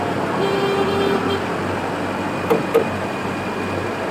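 Steady street traffic noise with vehicle horns: a fainter held horn tone about half a second in, then two short horn toots in quick succession about two and a half seconds in.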